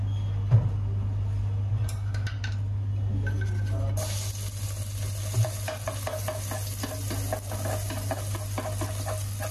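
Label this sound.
frying garlic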